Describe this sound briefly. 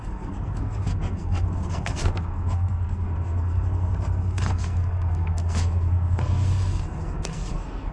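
Ballpoint pen writing on lined notebook paper: short scratchy strokes and taps as letters are written.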